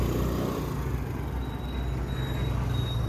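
Motor vehicle engine running steadily in street traffic, with a thin high-pitched whine coming in about halfway.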